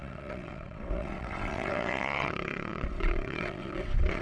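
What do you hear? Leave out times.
Motocross bike engine heard from onboard, revving hard: the pitch repeatedly climbs and drops as the throttle opens and shuts through the gears.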